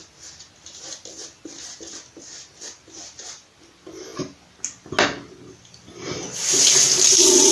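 Shaving brush working lather on a cheek in quick, soft strokes, about three a second. A sharp click comes about five seconds in. Then a tap is turned on and water runs into the sink, the loudest sound, over the last two seconds.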